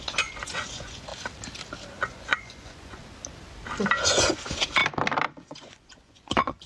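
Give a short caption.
A metal spoon scraping and clinking inside braised beef marrow bones while the marrow is dug out, with close-up sucking and eating of the marrow in between.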